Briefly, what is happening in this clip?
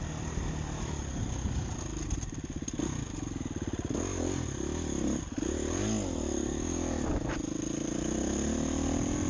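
Enduro motorcycle engine being ridden off-road, its pitch rising and falling over and over as the throttle is opened and shut.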